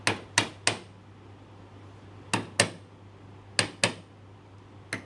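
Hammer blows on a wooden frame's mortise-and-tenon joint, knocking the tight-fitting joint apart: four quick sharp strikes, then two pairs of strikes, then one more near the end.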